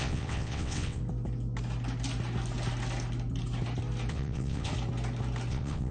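Quick, irregular taps and clicks of kitchen prep work on the counter, over a steady low hum.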